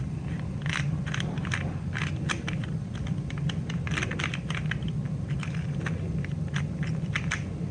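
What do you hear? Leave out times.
Budget plastic Square-1 puzzle being turned by hand: faint, irregular quick clicks and clacks of its layers as they are twisted.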